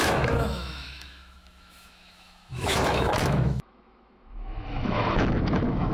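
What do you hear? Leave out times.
A gloved fist strikes a wooden board clamped in a bench vise.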